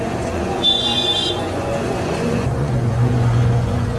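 Police bus engine rumbling as it drives up, getting louder from about three seconds in. A short high-pitched tone sounds about a second in.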